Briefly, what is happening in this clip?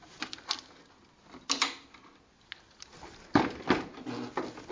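Irregular knocks, clacks and scrapes of a plastic-cased battery being set down and shifted about in a ride-on mower's battery tray, with cables being moved.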